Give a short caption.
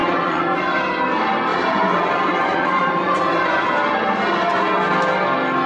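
A cathedral's ring of old-fashioned-sounding full-circle church bells being rung in rounds, heard from the ringing chamber below. The bells strike one after another down the scale, over and over, in a steady unbroken peal.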